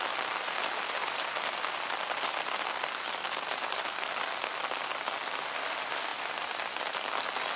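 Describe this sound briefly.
Downpour of heavy rain, a steady, even hiss of falling drops.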